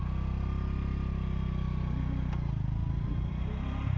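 Motorcycle engine running steadily as the bike rides along, briefly louder near the end.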